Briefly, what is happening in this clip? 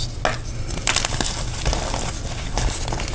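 Fingers crushing and crumbling gym chalk topped with cornstarch in a tray of loose powder: soft crunching and crackling, with a few sharper snaps scattered through.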